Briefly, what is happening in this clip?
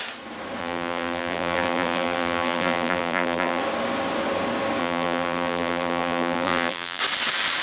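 Wire-feed (MIG) welding arc crackling steadily as beads are run along steel leaf-spring perch pads.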